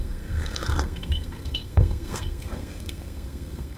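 Ice clinking in a rocks glass as a cocktail is sipped, with a few short high pings, then one sharp knock about two seconds in as the glass is set down on the bar.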